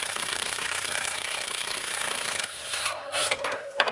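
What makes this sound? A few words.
impact wrench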